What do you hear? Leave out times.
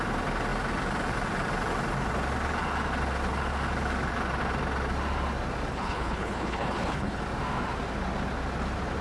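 Heavy diesel engines running steadily: a Volvo L260 wheel loader working as it lifts its bucket over the truck, with the Scania R580 V8 truck idling.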